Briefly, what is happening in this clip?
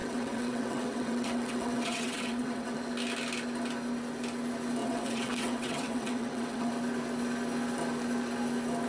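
Bandsaw running with a steady motor hum, and a higher sawing noise that grows and fades as it cuts.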